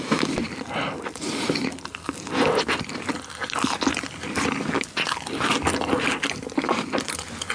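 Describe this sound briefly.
Chewing and crunching of a fresh-cream fruit sandwich whose kiwi and grape slices are still frozen. The frozen fruit gives many small, irregular crunches between the teeth.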